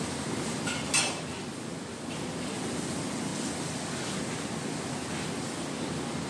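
Squid stir-frying in a steel wok over a gas burner: a steady roaring hiss, with one sharp clank of the metal spatula against the wok about a second in and a couple of lighter clinks around it.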